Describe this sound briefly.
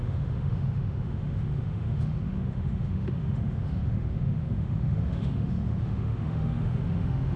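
Steady street traffic, mostly a low engine-and-tyre rumble.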